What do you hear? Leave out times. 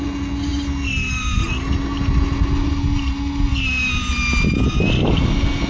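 Radio-controlled crawler truck's electric motor and gears whining, the pitch rising and falling with the throttle.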